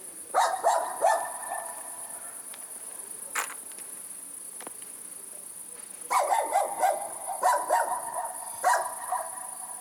SBG, Camí de les Tres Creus - paseo nocturno, ladridos
Un paseo nocturno por el pueblo. Un pequeño perro nos ladra sin parar desde un balcón. El eco de sus ladridos llega desde las casas al otro lado de la explanada.